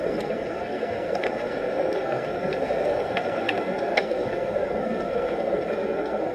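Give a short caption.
Underwater pool ambience heard through a submerged camera: a steady rushing water noise with a few faint steady tones.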